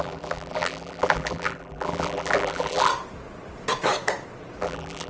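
Handling noise of a plastic power adapter and its cord being lifted out of a molded paper-pulp packing tray and fingers scraping the pulp: irregular clicks, knocks and scrapes.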